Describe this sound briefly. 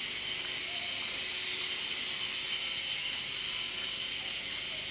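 Steady, high-pitched hiss.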